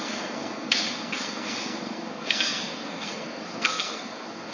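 Leaves and grass rustling in three short, crackling bursts, about a second in, near the middle and near the end, over a steady outdoor hiss.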